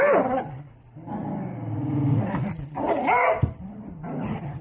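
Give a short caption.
Dogs growling and barking while playing tug-of-war with a rope toy: a continuous low growl broken by about half a dozen short barks.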